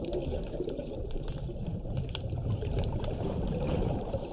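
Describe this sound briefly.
Scuba diver's breathing heard underwater: bubbles gurgling and rumbling from the regulator's exhaust, with two hissing breaths drawn through the regulator. It opens with splashing and bubbling as the camera goes under the surface.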